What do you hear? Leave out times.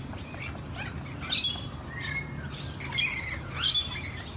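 A flock of rainbow lorikeets chattering.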